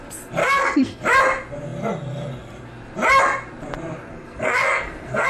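A dog barking at a beer bottle standing still on a side table: six single barks in ones and twos, with a low growl between some of them.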